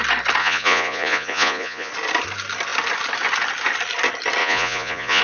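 Small battery-powered motors of Tonka Climbovers toy trucks whirring steadily as they drive, with plastic wheels clicking and clattering over ridged plastic track.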